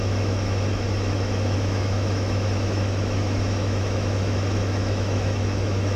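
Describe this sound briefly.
ATR 72-500 twin-turboprop airliner in flight, heard from the cockpit: its Pratt & Whitney PW127 engines and six-blade propellers give a loud, steady drone with a deep even hum over a rushing hiss.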